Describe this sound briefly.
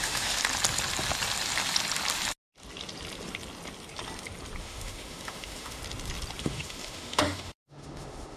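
Whole breaded bluegill frying in hot oil in a skillet: a steady crackling sizzle.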